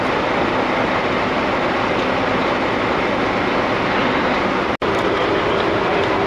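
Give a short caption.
Heavy recovery truck's diesel engine running steadily.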